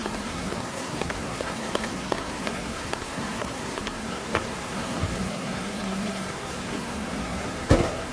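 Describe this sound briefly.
Steady rain falling, with scattered drop ticks and a faint low hum underneath.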